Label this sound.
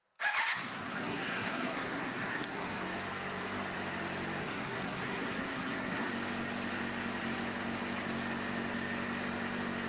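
motorcycle engine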